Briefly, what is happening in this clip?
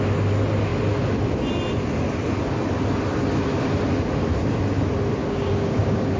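Rear-engined diesel intercity coach running close by.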